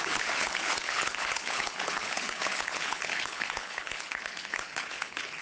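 Audience clapping, dense and steady, dying away near the end.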